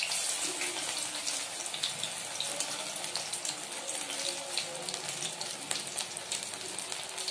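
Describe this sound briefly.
Vegetable pakoras in gram-flour batter deep-frying in hot mustard oil in a steel kadai: a steady, bubbling sizzle.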